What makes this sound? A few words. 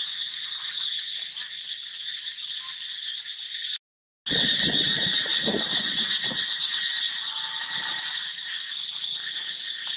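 insects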